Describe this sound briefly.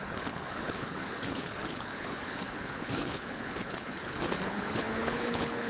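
Steady rush of air on a small FPV flying wing's onboard camera microphone.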